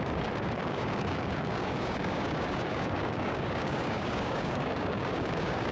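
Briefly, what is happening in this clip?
A BMW motorcycle riding steadily along a gravel road, heard as a constant rush of wind on the bike-mounted camera's microphone over the engine and the tyres on loose gravel.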